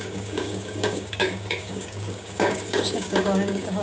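A wooden spatula scraping and knocking against an aluminium pot as onion, garlic and ginger paste sizzles in oil, fried until the oil comes up. About half a dozen sharp knocks of the spatula, the loudest a little past halfway, sit over a steady sizzle and a low hum.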